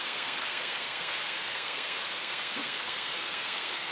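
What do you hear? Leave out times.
Steady rushing hiss of forest ambience, broken by a few short snaps and rustles as large animals move through leaf litter and twigs close by.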